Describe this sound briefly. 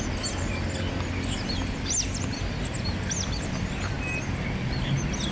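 Many short, high-pitched bird chirps from the dawn chorus, scattered throughout over a steady low hum.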